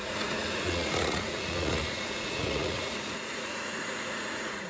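Hamilton Beach 6-speed electric hand mixer running, its beaters whirring through heavy cream as it whips up into thick whipped cream. The steady motor whir starts suddenly and begins to wind down near the end.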